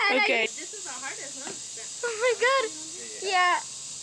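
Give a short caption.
Young women laughing and giving short, high-pitched, wordless excited calls in about five separate bursts.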